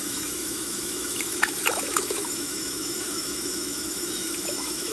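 Bathtub faucet running steadily into a partly filled tub, with a few brief sharp sounds about two seconds in.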